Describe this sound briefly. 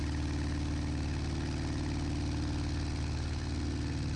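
Cessna 140's four-cylinder engine and propeller running steadily at full takeoff power through the takeoff roll and liftoff.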